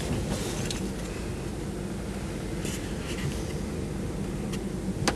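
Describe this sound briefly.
Passenger coach of the Night Riviera sleeper train rolling slowly out of the station, heard from inside the carriage: a steady low rumble with scattered sharp clicks and rattles.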